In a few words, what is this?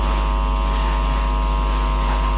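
freight train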